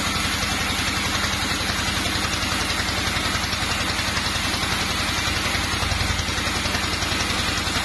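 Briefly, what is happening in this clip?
Sawmill machinery running steadily while a teak log is sawn into boards: a continuous mechanical drone.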